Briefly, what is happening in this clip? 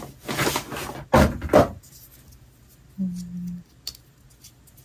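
Hands rustling and handling camera accessories and their packaging.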